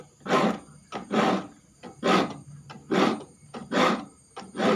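Hand file rasping across the teeth of a wood handsaw to sharpen them: six even strokes a little under a second apart, with a faint click between strokes.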